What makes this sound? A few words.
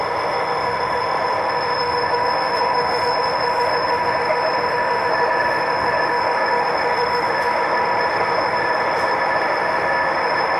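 model train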